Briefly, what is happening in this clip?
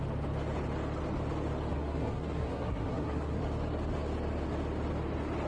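Motorcycle engine running while riding in traffic. Its low hum shifts in pitch a couple of times. Steady wind and road noise run over the microphone.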